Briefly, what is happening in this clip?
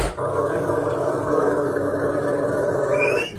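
Rottweiler's continuous rumbling growl while being rubbed, the contented 'rottie rumble' that sounds vicious but is not aggressive.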